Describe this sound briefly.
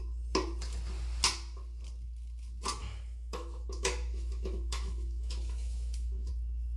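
Metal hand tools clinking and scraping on a toilet's closet bolt: a wrench working the nut while a screwdriver pries under the bolt, which turns along with the nut and will not come off. Irregular sharp clicks throughout, over a steady low hum.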